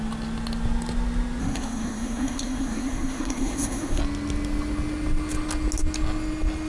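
Light, scattered clicks and taps of metal tweezers and miniature bricks against a clear plastic case, about half a dozen, the loudest cluster near the end. A faint steady hum slowly rising in pitch runs underneath.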